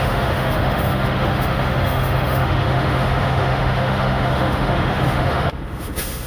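Steady low hum of idling semi-truck diesel engines. About five and a half seconds in it drops suddenly to a quieter, muffled hum, heard from inside the truck cab once the door is shut.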